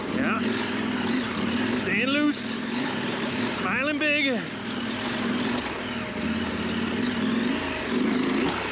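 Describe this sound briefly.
Adventure motorcycle engine running on a rough trail, its revs rising and falling with the throttle.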